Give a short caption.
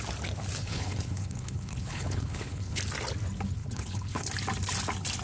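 Water trickling and dripping from a woven basket of small climbing perch.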